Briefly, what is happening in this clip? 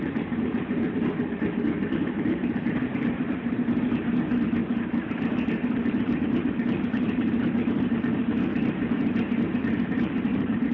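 Nissan A15 inline-four pushrod engine with a high-lift 76 cam, big valves and 12.3:1 compression, idling steadily on its first test run right after being assembled. It is loud and even throughout, with no revving.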